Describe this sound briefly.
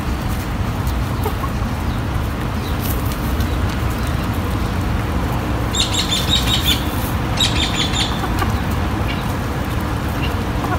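Sumatra chickens clucking quietly while they forage.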